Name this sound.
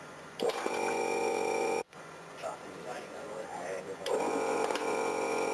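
vacuum pump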